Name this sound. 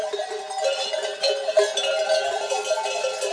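sheep bell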